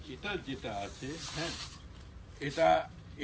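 Low talking voices, with a brief hissing rustle of saree cloth being spread out about halfway through.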